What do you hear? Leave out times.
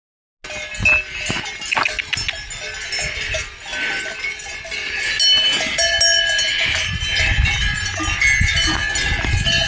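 Several cowbells clanking and ringing unevenly on cows walking ahead along a track.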